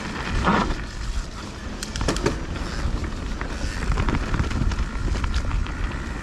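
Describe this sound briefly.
Mountain bike riding down a rough trail: tyres rolling over dirt and stones with a steady rumble, and the bike rattling and knocking now and then.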